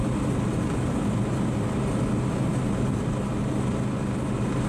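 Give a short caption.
1979 Dodge D300 pickup's 360 V8 with a four-barrel carburettor running at a steady cruise, with road noise, heard inside the cab. The engine drone holds an even pitch with no shifts or revving.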